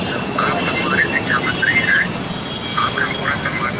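A faint, thin voice coming from a mobile phone's speaker, heard over a steady hum of outdoor crowd and traffic noise.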